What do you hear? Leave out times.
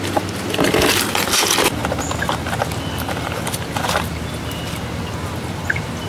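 Chipmunk handling peanuts in their shells on gravel.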